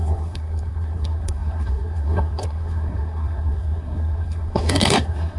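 Light clicks and rustles of thin craft wire being bent and handled by hand, with a couple of sharper ticks about two and a half seconds in. About five seconds in comes a louder, brief metallic clatter as a pair of pliers is picked up off the wooden table. A steady low hum sits underneath.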